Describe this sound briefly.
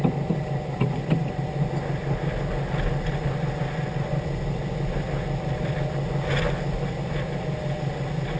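2011 Subaru WRX's turbocharged flat-four engine idling steadily.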